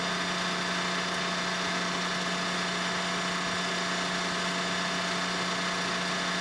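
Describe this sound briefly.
Large John Deere farm tractor's diesel engine idling steadily, an even, unchanging hum.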